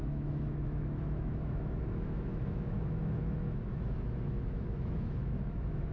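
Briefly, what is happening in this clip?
2019 VW Golf GTI TCR's turbocharged 2.0-litre four-cylinder under hard acceleration.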